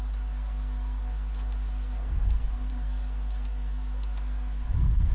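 Computer mouse clicking now and then, faintly, over a steady low electrical hum, with two brief low thumps about two and four and a half seconds in.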